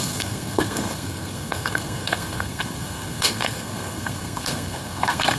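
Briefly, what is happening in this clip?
Small scissors snipping and clear plastic packaging crinkling as rubber bands and plastic ties are cut from a doll's hair.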